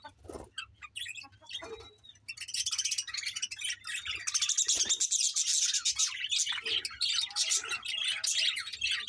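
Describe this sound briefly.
A flock of budgerigars chattering and chirping, a dense mass of high twittering calls.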